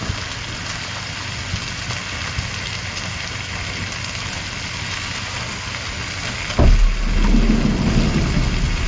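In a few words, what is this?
frying bacon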